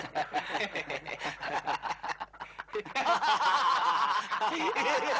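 A man laughing wildly, getting louder and higher about halfway through.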